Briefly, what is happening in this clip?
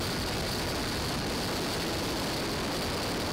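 Malossi 77cc-kitted Piaggio Zip two-stroke scooter engine running steadily at speed, heard very loud from on board with wind noise on the microphone.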